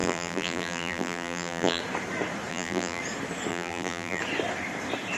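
Small birds chirping and twittering in many short calls, with faint irregular taps.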